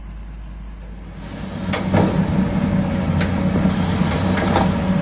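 Long-arm excavator's diesel engine running and its tracks and boom working as it crosses floodwater. A steady low hum swells in about one and a half seconds in, with a few scattered metallic clanks.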